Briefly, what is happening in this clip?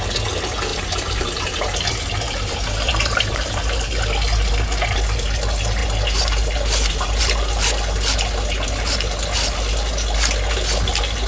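Knife scraping the ridges and green skin off a luffa gourd.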